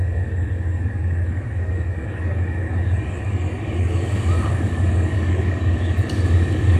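GE diesel-electric locomotive running as it draws slowly into the station, a steady low engine hum that grows louder toward the end as it approaches.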